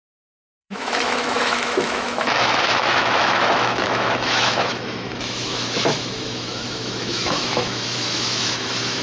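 Peel-and-stick wallpaper panel pulled away from a textured wall by hand and handled: a rustling peel with a few sharp clicks. It starts after about a second of dead silence.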